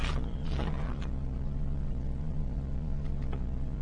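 Steady electrical hum, with a few brief rustles of a paper sticker sheet being handled in the first second or so.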